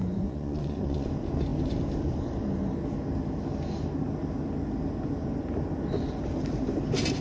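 Car driving slowly, heard from inside: a steady low rumble of engine and tyres on the road, with a brief rustling hiss near the end.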